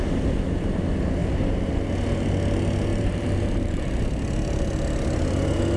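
Motorstar Easyride 150N motorcycle engine running steadily under way, stock and in its break-in period, with wind and road noise on the helmet camera; its pitch rises a little near the end as the throttle opens.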